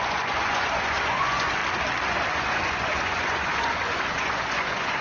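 Large arena crowd applauding, with a few whistles, easing off slightly near the end.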